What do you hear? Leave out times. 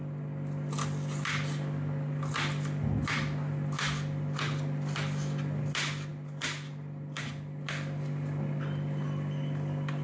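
Kitchen knife dicing a red onion on a wooden cutting board.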